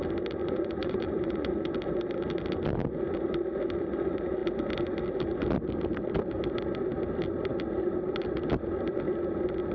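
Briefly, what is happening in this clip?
Road bike rolling fast over rough asphalt at about 36 km/h: a steady hum of tyre and road noise, with scattered sharp knocks as the bike and camera mount jolt over bumps.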